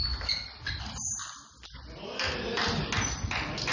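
Table tennis rally in a sports hall: the celluloid ball clicks sharply off the bats and table, with a few short high squeaks in the first second. Fabric rustles close to the microphone through the second half.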